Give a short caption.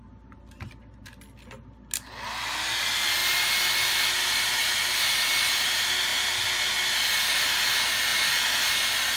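Scattered light clicks and taps from fingers handling a phone on a work mat.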